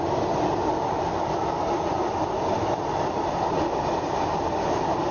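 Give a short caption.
Freight train of Eas open wagons, headed by a class 131 twin electric locomotive, passing close by.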